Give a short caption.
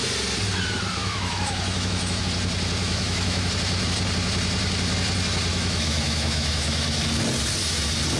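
Suzuki SV650 V-twin engine of a mini rock crawler running in gear, driving its wheels, which spin freely off the ground. The engine is revved up and down several times.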